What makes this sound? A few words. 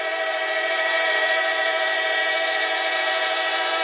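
train horn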